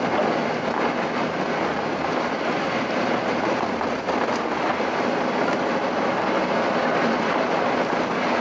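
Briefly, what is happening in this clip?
Steady road and tyre noise from a car driving on snow-covered roads, heard from inside the cabin.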